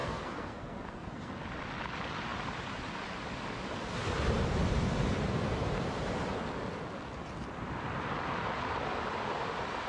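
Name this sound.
ocean waves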